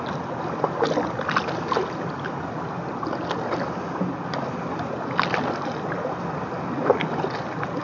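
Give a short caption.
Small lake waves lapping and splashing against rocks and a concrete shore wall: a steady wash broken by many small irregular slaps.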